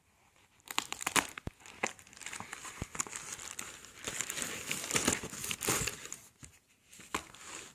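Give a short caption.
Plastic crinkling and rustling as a metallic foil bubble mailer is opened by hand and its contents pulled out.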